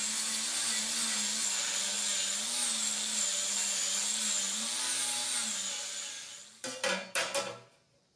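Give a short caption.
Angle grinder with a flap disc grinding a steel weld flush, its motor whine wavering slightly in pitch as it runs under load with a strong high hiss.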